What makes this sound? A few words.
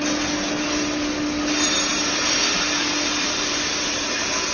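train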